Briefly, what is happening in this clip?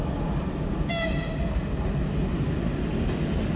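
A train in a station.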